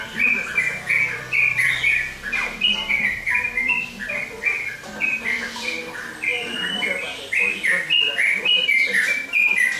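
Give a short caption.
Yellow-vented bulbul singing on and on: a fast, chattering string of short, clear notes, phrase after phrase without a break.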